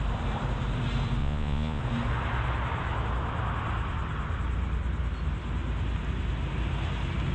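1986 Chevrolet Silverado pickup's engine running as it drives in, a steady low rumble.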